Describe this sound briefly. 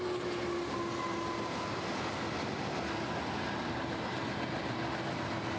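Freight train's diesel locomotives approaching and growing louder.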